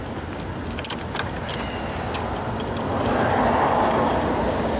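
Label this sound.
bolt and washers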